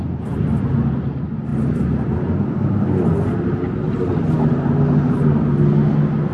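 Street traffic passing on a road: car engines and tyre noise going by, with one vehicle's low engine hum clearest in the middle.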